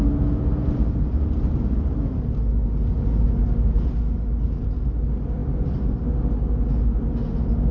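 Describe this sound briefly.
Volvo B7TL double-decker bus's D7C diesel engine under way, with a hoover-like whine over a steady low rumble.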